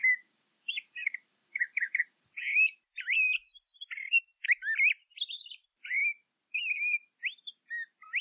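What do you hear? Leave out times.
LeConte's thrasher singing.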